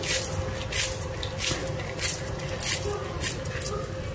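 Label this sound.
hands kneading dough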